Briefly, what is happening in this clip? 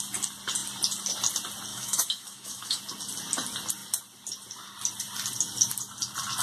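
Egg-coated fish cutlets shallow-frying in hot oil: a steady sizzle with frequent small crackles and pops.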